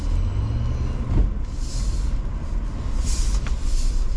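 Cabin rumble of a Honda Pilot TrailSport SUV creeping over a rough, muddy dirt trail, its tyres working through ruts and a puddle. Two brief hissing splashes come about two seconds in and again around three and a half seconds in.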